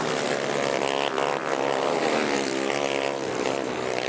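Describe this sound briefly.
250 cc racing kart engines revving and easing off in waves as the karts race, the pitch rising and falling with each lap section.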